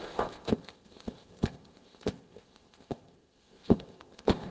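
Rusted-through sheet-metal floor pan of a Mazda RX-7 clunking as a foot pushes down on it: a string of sharp metallic knocks, about one every half second, the loudest about four and a half seconds in. The rust has separated the floor pan from the internal brace under the seat, so the pan flexes and knocks.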